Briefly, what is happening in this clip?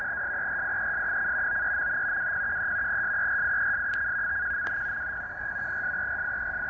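Tecsun H-501X shortwave receiver playing a NAVTEX marine weather data broadcast on 8415 kHz in upper sideband: a steady, high data tone over shortwave static hiss. The signal is coming in well enough to be decoded as text.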